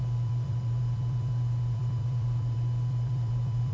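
A steady low electrical hum with a faint thin whine above it, unchanging throughout.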